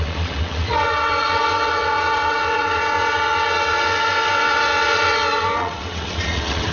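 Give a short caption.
Diesel freight locomotives approaching with a steady low engine rumble that slowly grows louder.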